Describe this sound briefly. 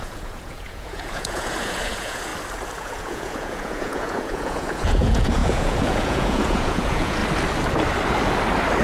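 Sea water washing against a rocky shore, with wind buffeting the microphone.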